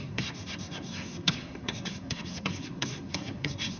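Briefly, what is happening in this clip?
Chalk writing on a blackboard: short, irregular taps and scratches of the chalk as words are written, over a faint steady low hum.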